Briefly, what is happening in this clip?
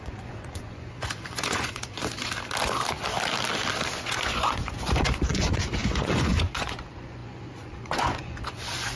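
Brown paper Amazon mailer being crinkled and torn open by hand.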